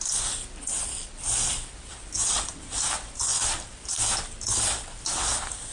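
A hand rubbing and mixing a crumbly, dry mixture of roasted wheat flour, sugar, chopped nuts and crushed edible gum in a stainless steel bowl. It makes faint, soft gritty rustles about twice a second.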